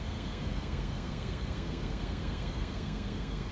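Steady cockpit noise of an Airbus A320 in flight: an even low rumble of airflow and engines with no changes or events.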